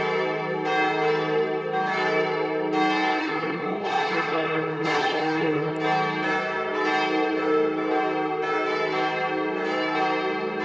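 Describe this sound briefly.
Partial peal of the concrete bell tower's church bells: several bells ringing together in a steady, overlapping stream of strokes over a long sustained hum.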